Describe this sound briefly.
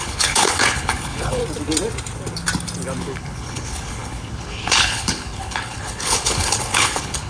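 Wooden batons clacking against each other and against steel plate armour in an armoured melee: irregular sharp knocks.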